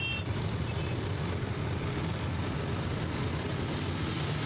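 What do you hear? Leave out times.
Auto-rickshaw engine running steadily under way, mixed with wind and road noise, heard from inside the open-sided cab.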